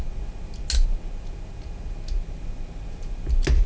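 Hobby knife cutting notches into small plastic kit parts: three sharp clicks as the blade snaps through the plastic, one at the start, one about a second in and the loudest near the end.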